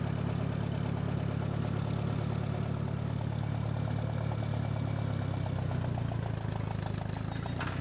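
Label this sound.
tractor engine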